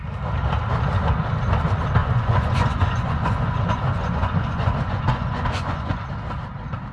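Early steam locomotive, a replica of Stephenson's Rocket, running past with its wagons: a steady rumble and rattle of wheels on the rails with scattered sharp clicks. It fades away over the last couple of seconds.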